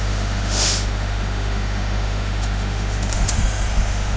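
Steady low electrical hum from the recording setup, with a brief hiss about a second in and a few faint computer-keyboard clicks past the middle as a password is typed and entered.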